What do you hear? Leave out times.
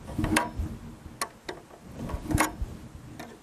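Flat steel spanner clinking and scraping against the steel bearing cup of a 1920 Seidel & Naumann Germania bell-bearing (Glockenlager) bottom bracket as it is set on, turned and set on again.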